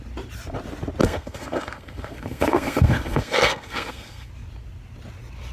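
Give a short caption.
Handling noise: a few sharp knocks and rustling as the phone and things are moved about and set down on a cloth-covered surface.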